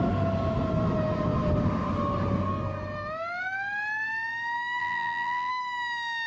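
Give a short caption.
Fire truck siren in a fast yelp.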